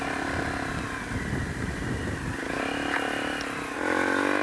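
Honda XR125's single-cylinder four-stroke engine running at low revs under a low rumble. About four seconds in it revs up, its pitch climbing steadily as the bike accelerates.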